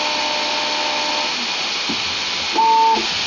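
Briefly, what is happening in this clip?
Snapmaker Artisan 3D printer's stepper motors whining as the print head works through its automatic heated-bed leveling probe points.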